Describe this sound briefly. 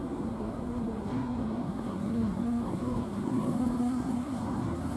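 Diesel bus engine running as a large bus pulls away and drives past, over general road traffic.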